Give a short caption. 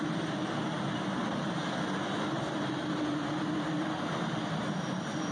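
MBTA Red Line subway train running through an underground station, a steady rumble of steel wheels on rail.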